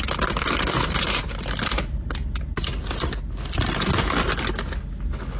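Plastic snack packaging crinkling and rustling as it is handled: dense crackling for about two seconds, then shorter bursts around two and a half and three and a half seconds in.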